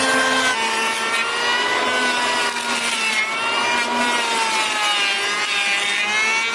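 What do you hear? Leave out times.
Electric hand planer running without a break, its motor whine dipping and recovering in pitch over and over as the blade shaves the wood.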